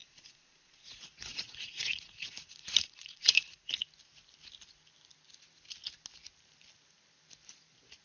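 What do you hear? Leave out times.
Red slime being handled from plastic cherry-shaped containers.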